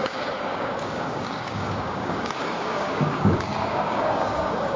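Ice hockey rink during play: a steady wash of skates on the ice and arena noise, with a few short sharp clacks of sticks and puck scattered through.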